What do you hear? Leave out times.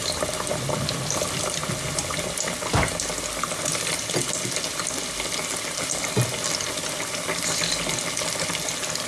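Slices of ripe plantain frying in hot oil: a steady crackling sizzle.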